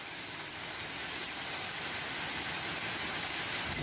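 Torrential rain pouring down in a storm, a steady hiss that keeps growing louder; near the end a low rumble joins it.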